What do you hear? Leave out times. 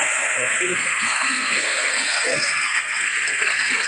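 Shallow rocky stream rushing and splashing over boulders in a steady, loud rush of water.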